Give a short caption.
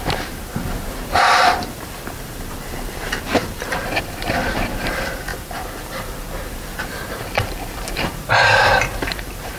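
Scraping and shuffling of people crawling on hands and knees through a narrow concrete pipe tunnel, clothing and limbs brushing the concrete and rubble.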